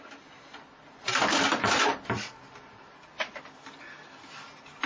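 A cat scrabbling and clattering against a computer tower as it slips down its side. There are several loud scuffling bursts a little over a second in, then a few scattered knocks.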